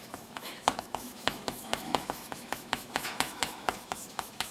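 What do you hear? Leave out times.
Chalk writing on a chalkboard.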